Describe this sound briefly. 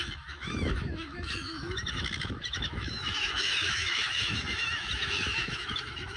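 A flock of silver gulls squawking as they crowd around someone feeding them.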